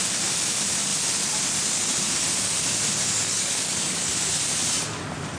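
Small narrow-gauge steam locomotive venting steam: a loud, steady hiss that cuts off suddenly about five seconds in.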